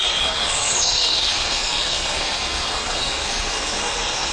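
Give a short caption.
Birds chirping and calling in scattered bunches over the steady rush of a rocky stream flowing.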